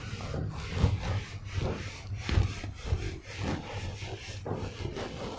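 Hand eraser rubbed back and forth across a whiteboard, wiping off marker writing in quick repeated strokes.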